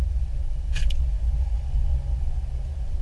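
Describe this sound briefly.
Steady low rumble of a 4x4 driving slowly along a dirt trail, heard from inside the cab: engine and tyre noise.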